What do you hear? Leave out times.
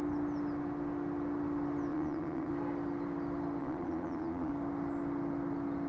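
Broadmoor Siren A, a tower-mounted siren, sounding a steady, unbroken tone made of two close pitches held level.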